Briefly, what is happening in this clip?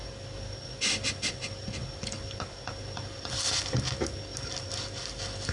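A man doubled over in held-in, mostly silent laughter: breathy pants with scattered small clicks and knocks.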